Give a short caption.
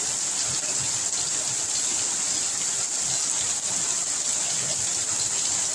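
Very heavy rain pouring onto leaves and into standing water on the ground: a steady, unbroken hiss of falling water.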